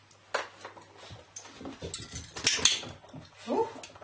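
A puppy moving about and stepping into a plastic tray: a soft click early, then a quick cluster of sharp clicks and knocks a little after two seconds in.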